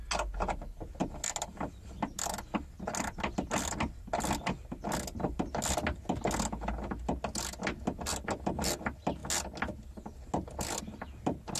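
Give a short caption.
Hand ratchet clicking in quick back-and-forth strokes as it spins a nut off a BMW E36 rear shock absorber's top mount.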